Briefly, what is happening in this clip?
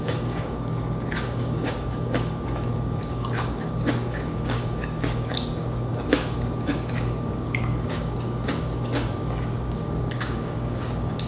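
Close-miked chewing of fried pork, chicken and rice, with scattered short, sharp crunches and clicks over a steady low background hum.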